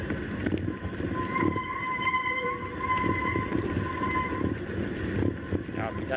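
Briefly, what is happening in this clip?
Mountain bike riding over a rough dirt and gravel road: tyres crunching on loose stones, with the bike rattling over the bumps and wind on the microphone. The sound is steady and noisy, full of small clicks and knocks.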